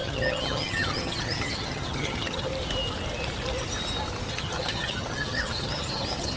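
Many small birds chirping and twittering over a steady hiss like running water, a nature-ambience background.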